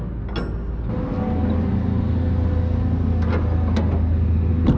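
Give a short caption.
Steel shipping container doors being unlatched and opened by hand: sharp metallic clanks and clicks from the locking handles and bars.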